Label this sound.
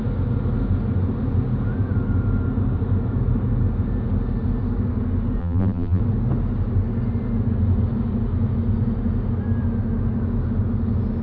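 car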